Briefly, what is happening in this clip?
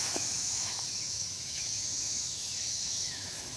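Steady high-pitched chorus of insects, with a few faint clicks of hand handling.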